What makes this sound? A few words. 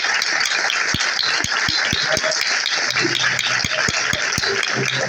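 clapping crowd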